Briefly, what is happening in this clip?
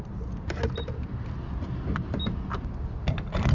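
Low steady rumble inside a moving pickup truck's cab.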